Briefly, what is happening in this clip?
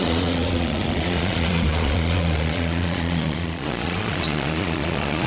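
Road traffic on a busy multi-lane road: cars and vans passing.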